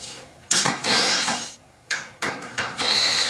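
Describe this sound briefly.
Cordless drill/driver unscrewing the fasteners that hold an old table-saw fence guide rail.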